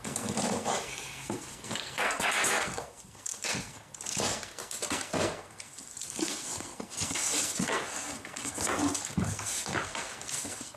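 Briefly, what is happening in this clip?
Cardboard box being opened by hand: packing tape peeled off along the top seam and the flaps pulled open and handled. A run of irregular tearing, scraping and rustling noises in short bursts.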